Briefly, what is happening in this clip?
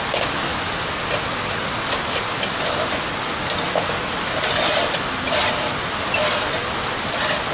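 Wood fire crackling: irregular sharp pops and small clusters of crackles over a steady hiss.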